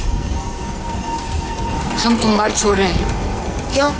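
Film trailer soundtrack: a low rumble with a faint sustained tone under it, and a short spoken line about two seconds in.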